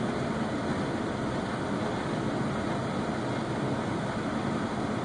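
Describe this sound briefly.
HVAC indoor air handler's blower running steadily on high speed, a constant even whoosh of air and motor. The system's test readings flag low airflow even at this top blower speed.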